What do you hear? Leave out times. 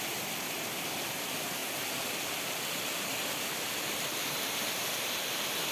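Mountain stream rushing and splashing over rocks in small cascades.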